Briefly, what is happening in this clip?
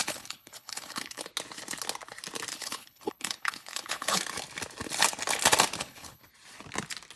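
Wrapper of a Panini Prizm football card pack crinkling and tearing as it is ripped open by hand.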